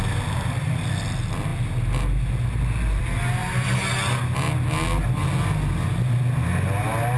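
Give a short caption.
Four-cylinder enduro race car's engine heard loudly from inside the cabin, running hard as the race gets under way.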